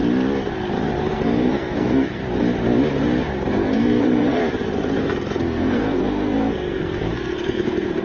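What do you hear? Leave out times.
KTM 300 two-stroke dirt bike engine heard from on board, its pitch rising and falling constantly as the throttle is worked over rough, tight singletrack.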